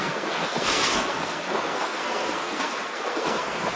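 Fast river current rushing and splashing close around wading legs, with louder surges near the start and about a second in. The current is running very strong.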